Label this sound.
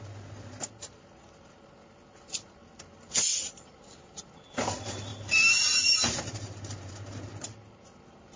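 rebar bender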